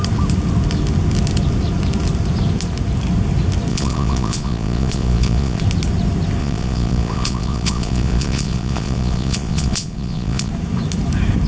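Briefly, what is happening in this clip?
Outdoor field ambience.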